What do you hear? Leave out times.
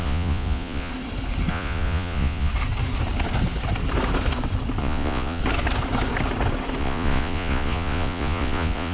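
Yeti SB150 full-suspension mountain bike riding a dirt trail: tyres rolling and the bike rattling and clattering over the rough ground, with a steady hum underneath.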